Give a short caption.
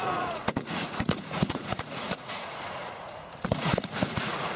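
Rifle and submachine-gun blanks being fired in a battle reenactment: many irregular single shots and short bursts throughout, some sharp and close, others further off.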